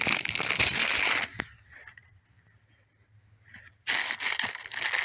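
A plastic bag crinkling as it is handled for about two seconds, then a pause. Near the end comes a second burst of rustling and rubbing as hands move over the rifle and its case.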